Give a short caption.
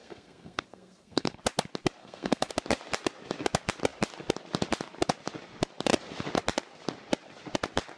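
Consumer fireworks going off: a dense, unbroken run of bangs and crackling reports, with louder clusters of cracks late on.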